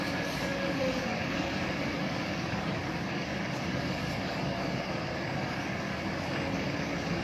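Heavy diesel machinery running steadily: a tracked excavator working beside dump trucks, heard as a continuous engine drone with no sudden knocks or bangs.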